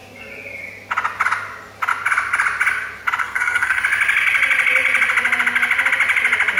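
Yellow-vented bulbul giving a fast, rattling chatter. It starts as a few short bursts, then runs continuously from about three seconds in.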